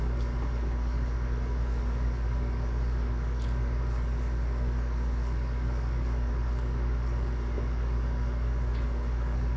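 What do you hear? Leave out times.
Steady low mechanical hum with several constant tones layered over it, unchanging throughout.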